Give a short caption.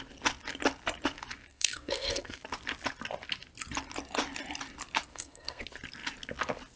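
Close-miked chewing and crunching of boiled frog meat from a clear frog soup: many irregular wet clicks and crunches in the mouth, a few louder ones along the way.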